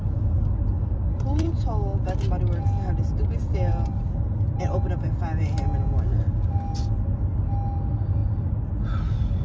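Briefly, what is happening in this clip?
Car cabin noise while driving.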